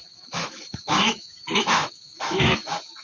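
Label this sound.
pig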